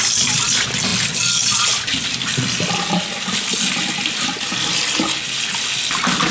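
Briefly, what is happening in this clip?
Kitchen tap running into a stainless steel bowl of spinach in a sink while hands swish and rinse the leaves, the water splashing unevenly.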